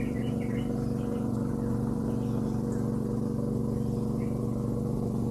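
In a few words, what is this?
bird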